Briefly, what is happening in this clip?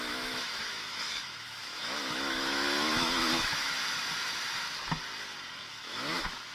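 Motocross bike engine heard from an onboard camera while riding a dirt track, revving up and down through the gears as it accelerates and backs off for corners. A few sharp knocks come through.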